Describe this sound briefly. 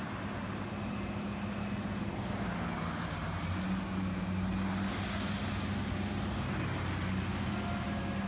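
Heavy diesel engines of construction machinery running, their pitch shifting up and down as they work.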